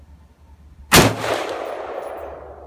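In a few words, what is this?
rifle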